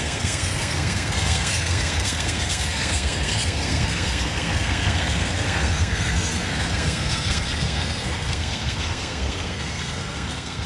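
Container freight train's wagons rolling away on the rails, wheels on track making a steady rumble and rattle that fades over the last few seconds as the train recedes.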